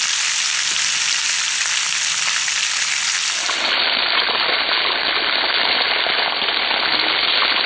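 Strips of bacon sizzling in a cast-iron skillet: a steady, dense crackle of spitting fat.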